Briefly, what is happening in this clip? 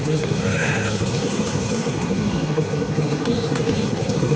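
Light scratching and clicking of hands working the plastic sheath of an ADSS fiber optic cable, over a steady low hum.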